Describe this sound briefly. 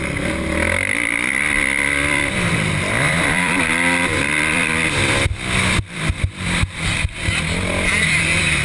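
Motocross bike engine revving up and down again and again as it accelerates and shifts around the track, heard from the bike itself. In a few stretches the sound turns choppy, with sharp dropouts and jolts.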